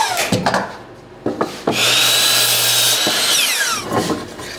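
Metabo HPT miter saw crosscutting pine 2x4s. The motor winds down with a falling whine, then come a few knocks as the board is shifted. About two seconds in the saw starts again and runs steadily through a cut for about a second and a half, then winds down again. More knocks follow, and the saw starts once more at the very end.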